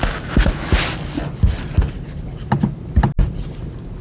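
A handful of quiet, sharp clicks and taps at a computer, spaced irregularly, as the lecture slide is advanced.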